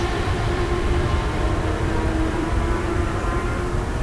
Scarborough, UK - motorcycle road racing 2012 ...
125-400cc practice two stroke/four stroke machines ... Ian Watson Spring Cup ... Olivers Mount ... Scarborough ... binaural dummy head recording ... grey breezy day ...